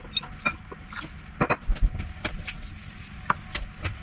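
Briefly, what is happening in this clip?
Kitchen handling: a spoon, ceramic bowls and a plate clinking, tapping and scraping on a benchtop in scattered short strokes.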